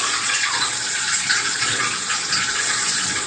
Sound effects > Natural elements and explosions
26 sec of water running
liquid, splash, water